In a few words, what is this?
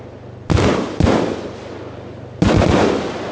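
fireworks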